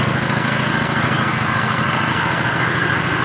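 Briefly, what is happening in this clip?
A few clicks.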